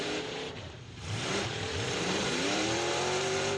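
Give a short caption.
Demolition derby car's engine, with open exhaust stacks poking up through the hood, revving up and falling back over and over, about a dozen times, heard from inside the stripped cab.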